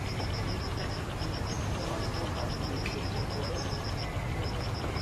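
An insect chirping in a fast, even pulse train, about six high-pitched pulses a second with a couple of short pauses, over a steady low rumble of forest background noise.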